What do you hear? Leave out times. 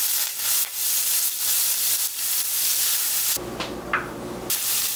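Chopped onion frying in hot oil in a frying pan: a steady sizzle with scattered small crackles.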